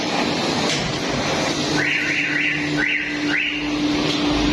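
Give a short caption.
Auto rickshaw engine running with a steady hum.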